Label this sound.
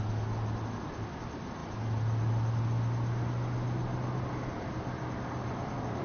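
cricket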